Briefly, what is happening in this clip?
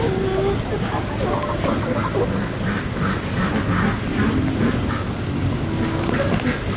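Chickens in a pen clucking.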